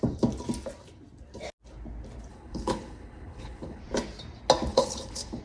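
A metal spoon clinking and scraping against a mixing bowl in irregular knocks as flour-coated cauliflower florets are tossed and mixed.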